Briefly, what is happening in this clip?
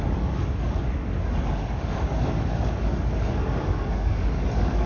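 Freight train's autorack cars rolling past: a continuous, steady rumble of steel wheels on rail.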